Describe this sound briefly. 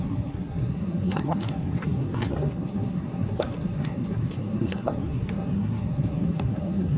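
Water lapping and sloshing against a small outrigger boat over a steady low hum.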